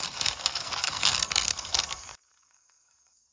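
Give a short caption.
Plastic wheels of a toy auto rickshaw rolling and scraping on a rough concrete ledge, a gritty noise that comes in several stretches broken by sudden cuts.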